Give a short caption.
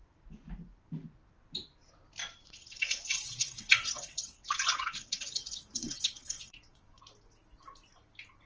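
Water running from a kitchen tap into the sink in short spells, with clinks and knocks of dishes being washed and put down.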